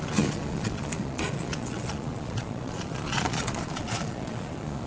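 Paper being handled: faint rustling and a few light taps as a paper model canoe and a thin paper thwart strip are moved and fitted together, over a steady low background hum.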